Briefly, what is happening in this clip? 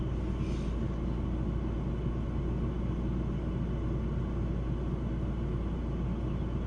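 A motor vehicle's engine idling with a steady low rumble.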